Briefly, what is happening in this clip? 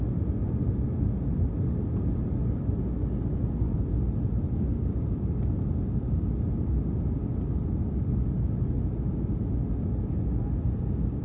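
Steady low rumble inside the cabin of an Airbus A319-132 on landing approach. It is the sound of its IAE V2500 turbofan engines and the airflow, heard from a window seat beside the wing.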